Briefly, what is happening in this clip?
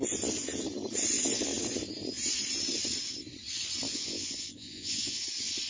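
Common myna nestlings begging for food.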